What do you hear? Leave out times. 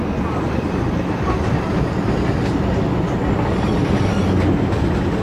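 A train running: a steady low rumble with a low hum that slowly grows fainter.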